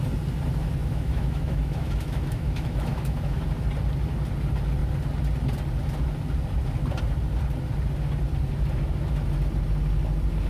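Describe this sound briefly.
Steady low rumble of a vehicle's engine and tyres on wet pavement, heard from inside the cabin while driving.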